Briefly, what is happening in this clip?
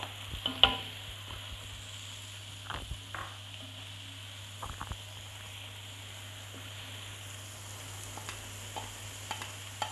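Vegetables, tofu and egg stir-frying in a wok: a steady sizzle, with a spatula scraping and tapping the pan. The taps are scattered throughout.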